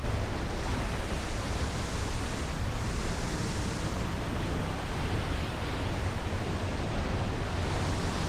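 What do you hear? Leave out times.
A waterfall and white-water mountain torrent rushing close by: a loud, steady wash of falling water.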